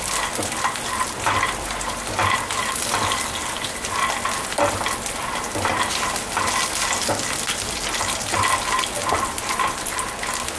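Peanuts and garlic cloves being dry-roasted in a little oil in a nonstick kadhai: a soft sizzle, with repeated scrapes and clicks as a silicone spatula pushes the nuts around the pan.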